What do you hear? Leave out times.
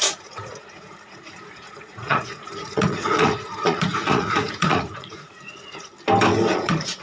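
Wooden spatula stirring thick, bubbling grape and jaggery chutney in a frying pan.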